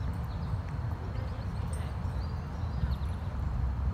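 Wind rumbling on the phone's microphone, with short high bird chirps scattered through.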